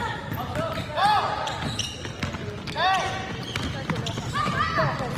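Youth basketball in play on a hardwood gym court: a ball bouncing, with short high squeaks about three times, one roughly every two seconds, amid players' and onlookers' voices in a large, echoing hall.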